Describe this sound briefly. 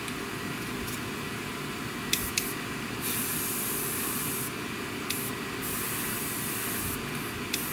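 Airbrush spraying in short bursts.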